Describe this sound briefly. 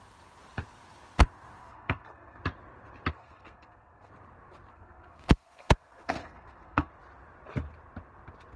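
Basketball bouncing on a concrete driveway as it is dribbled.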